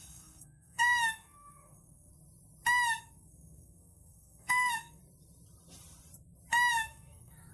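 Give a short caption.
Lesser mouse-deer (kancil) lure call.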